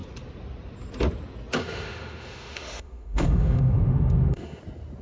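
Car door being unlocked with the key and opened: two sharp clicks about a second apart. A sharp thud follows about three seconds in, then about a second of loud low car rumble that cuts off suddenly.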